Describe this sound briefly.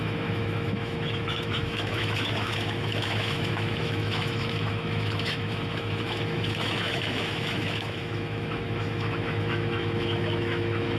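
A dog splashing and wading in a plastic kiddie pool, water sloshing with louder splashes now and then. A steady hum runs underneath.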